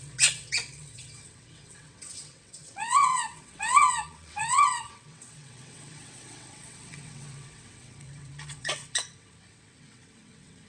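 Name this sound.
monkey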